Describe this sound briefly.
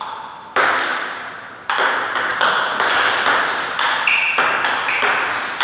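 Table tennis ball in play: rapid series of sharp clicks as the ball is hit by the bats and bounces on the table during rallies, with short pauses between points.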